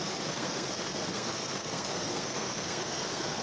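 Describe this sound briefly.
Heavy rain pouring down steadily: an even, unbroken hiss of a downpour that never lets up.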